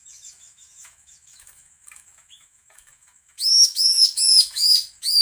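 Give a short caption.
Caged bar-winged prinia (ciblek) giving its threatening calls.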